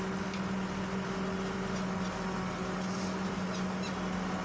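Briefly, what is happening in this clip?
Diesel engine of a Mecalac machine running steadily, heard from inside its cab as it moves slowly.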